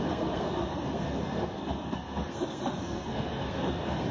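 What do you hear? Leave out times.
LHB passenger coaches rolling past close by: a steady rumble and hiss of steel wheels on the rails.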